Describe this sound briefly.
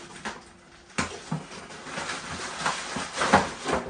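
Cardboard packaging insert and plastic wrapping being handled: plastic bags and bubble wrap rustling and crinkling in long stretches, with a few sharp knocks of handled cardboard.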